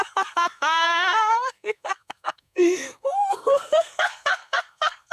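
A high-pitched voice giving a quick run of short bursts, with one longer call about half a second in that rises slightly in pitch.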